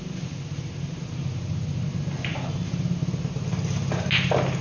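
A motor engine running with a steady low rumble that swells in loudness, plus two brief sharper sounds about two and a half and four seconds in.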